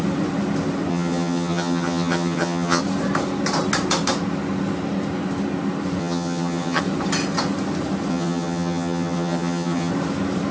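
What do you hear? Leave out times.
A metal ladle clanking and scraping against a steel wok during stir-frying, with many sharp, irregular knocks, over a steady low kitchen hum.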